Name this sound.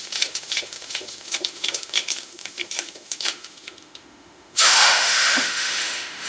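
sizzling butter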